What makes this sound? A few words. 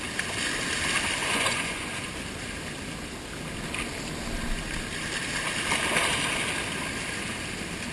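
waves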